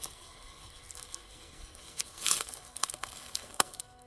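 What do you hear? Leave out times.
Dry leaves and twigs crunching and crackling under a small RC crawler working over rock.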